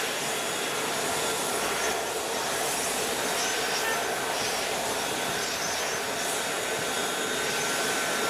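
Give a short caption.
Steady running noise of a parked Boeing 777-200 airliner at the gate: a continuous rushing hiss with faint steady whines that does not change.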